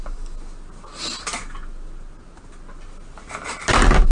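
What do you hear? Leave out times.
Light rubbing, scratching and small clicks of hands handling small objects at a desk.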